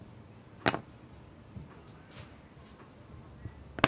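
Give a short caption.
Four short, sharp clicks or taps at uneven intervals over faint room noise.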